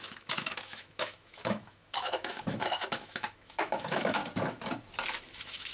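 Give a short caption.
Irregular handling noises.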